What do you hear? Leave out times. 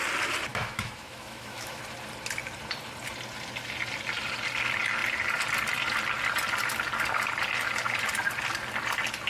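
An egg frying in a small pan, sizzling steadily.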